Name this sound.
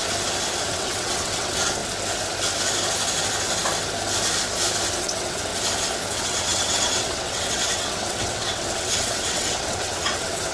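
cooking pots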